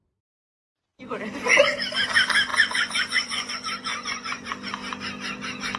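Silence for about a second and a half, then a person laughing hard in quick breathy bursts, about five a second, without letting up.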